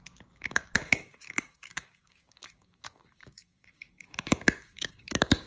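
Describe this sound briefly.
Cat crunching and chewing right at the microphone, in irregular bursts of sharp crunches with short pauses between them.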